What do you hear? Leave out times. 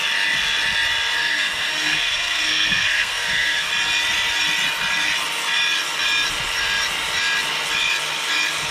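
Electric power sander running at a steady whine and grinding against the rusty mouldboard of a Ferguson potato ridger, stripping rust and old paint.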